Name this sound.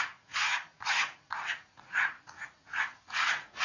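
head scratching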